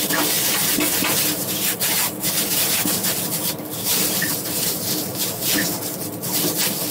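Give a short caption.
Thin plastic freezer bag rustling and crinkling faintly in irregular short bursts as its neck is twisted and knotted shut by hand.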